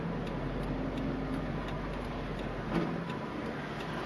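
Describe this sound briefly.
Car running in city traffic, heard from inside its cabin.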